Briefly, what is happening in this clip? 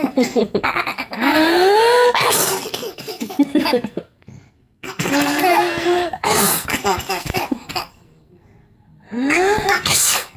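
A baby laughs in repeated bursts of squealing belly laughs, set off by an adult's repeated fake sneezes.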